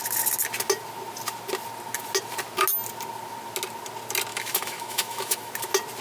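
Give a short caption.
Steel parts clinking and knocking as the bolts, nuts and linkage arms of a tire power hammer are handled and fitted by hand: irregular light metallic clicks, some sharper than others, over a faint steady hum.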